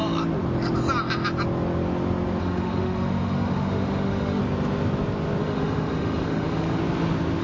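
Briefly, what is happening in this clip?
Mercedes-Benz C63 AMG's naturally aspirated 6.2-litre V8, heard from inside the cabin over road noise, pulling at speed. Its pitch climbs steadily.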